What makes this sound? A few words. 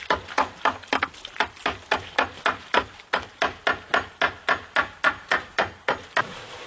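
hammer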